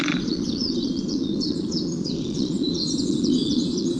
Pamber Forest Nature Reserve, Silchester UK - Greater Spotted Woodpeckers drumming
There is talk of Lesser Spotted Woodpeckers in this location, ( I didn't see one). I spent the second of two mornings in this wonderful wood listening to Greater Spotted Woodpeckers drumming, it is their time I think. Sony M10 inside a parabolic reflector, an unedited recording including me making adjustments and rustling about.